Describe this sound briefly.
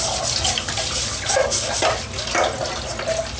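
Kitchen tap running into a stainless steel sink while dishes are washed by hand, with frequent clinks and knocks of plates and a pot against the sink and rack.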